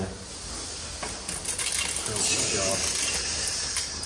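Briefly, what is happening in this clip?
Light metal clinks and scrapes from steel gear parts being worked by hand inside a Chieftain tank gearbox casing.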